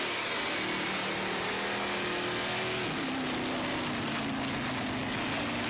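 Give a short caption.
Dodge pickup's engine revving hard, its pitch climbing and sinking again and again as it churns through deep wet snow, under a loud, constant rush of noise.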